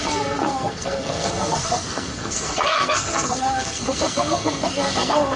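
A flock of hens and roosters clucking softly, with a couple of louder calls about two and a half seconds in and again near the end.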